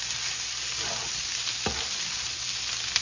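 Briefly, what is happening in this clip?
Bottle-gourd skin, shrimp and vegetables sizzling steadily in a nonstick frying pan.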